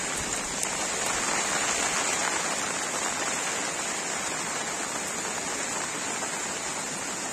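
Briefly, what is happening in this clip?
Floodwater rushing across a road: a steady, noisy rush of moving water.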